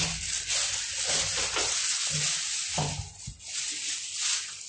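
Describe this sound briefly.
Irregular crackly rustling and scraping of close handling noise.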